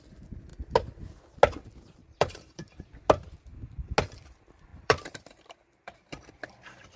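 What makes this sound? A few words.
knocking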